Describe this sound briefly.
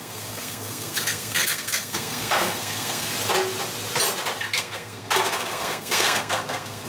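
Irregular light clinks and clatter of metal kitchenware: ingredients being taken from stainless steel prep containers and laid into a stainless steel stew pot.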